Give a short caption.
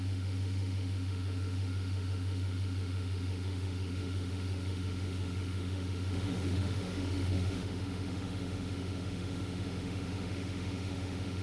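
2003 Chevy Avalanche V8 engine idling steadily, a constant low hum.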